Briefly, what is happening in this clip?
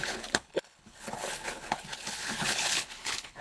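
Packaging being handled and unpacked: crinkling and rustling with many small clicks and knocks from cardboard boxes and packing material.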